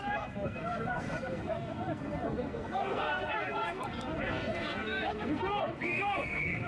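Rugby players shouting and calling to each other, with one short referee's whistle blast, under a second long, near the end.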